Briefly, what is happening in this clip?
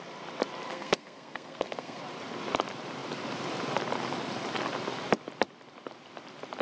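Steady rain falling on ground and leaves.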